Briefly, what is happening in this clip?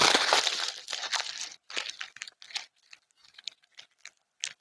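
Aluminium foil being crumpled and pressed by hand.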